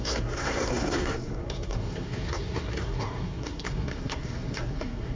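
Black bean noodles (jjajangmyeon) slurped from chopsticks in a loud rush in the first second, then close-up chewing with many small wet mouth clicks.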